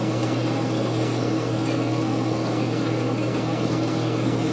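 Beef patties sizzling in olive oil in a frying pan, over a steady low hum.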